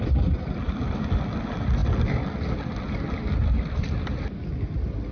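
Wind buffeting the microphone in low rumbling gusts, three stronger surges, over steady outdoor background noise.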